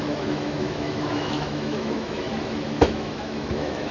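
Steady mechanical hum with a few low steady tones, heard from inside a gondola cable car cabin moving through the station, with one sharp knock about three seconds in.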